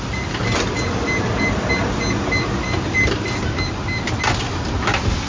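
Steady low hum inside a minivan's cabin, with a faint high beep repeating several times a second and a few sharp clicks, the loudest near the end.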